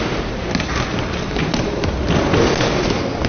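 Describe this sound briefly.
Amateur boxing bout in an echoing gym.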